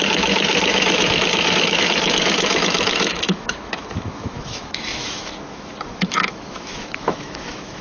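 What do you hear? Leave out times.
Antique Singer 15K80 hand-crank sewing machine stitching through fabric.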